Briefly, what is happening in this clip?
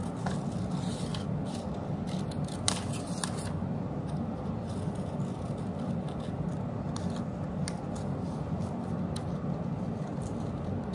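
Scissors snipping through bond paper in many short, irregularly spaced cuts.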